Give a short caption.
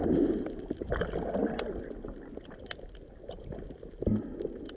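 Underwater reef ambience.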